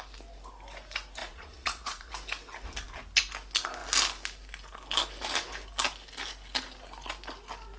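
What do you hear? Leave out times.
A person biting and chewing crispy deep-fried pork knuckle skin (crispy pata): a rapid, irregular stream of crackling crunches.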